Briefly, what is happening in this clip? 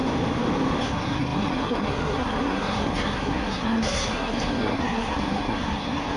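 Train running at speed, heard from inside the carriage.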